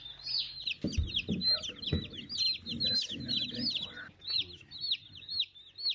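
A brood of baby chicks peeping constantly, many high arched peeps overlapping in quick succession. A couple of low thumps come about one and two seconds in.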